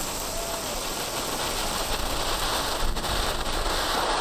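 Ground fountain firework spraying sparks with a steady, loud hiss that swells a little about halfway through.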